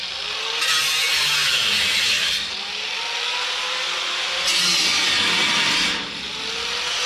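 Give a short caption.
Power tool cutting through rusted bolts in steel angle iron. It makes a loud hissing noise that eases off and picks up again a few times, with a faint pitch sliding down and back up as the cut loads it.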